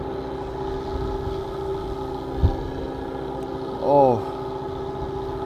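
A fishing boat's engine running with a steady hum. A single knock comes about two and a half seconds in.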